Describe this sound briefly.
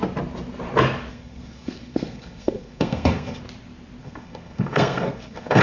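Plastic housing panels of a De'Longhi ESAM coffee machine being unclipped and pulled off by hand: a string of separate clicks and knocks.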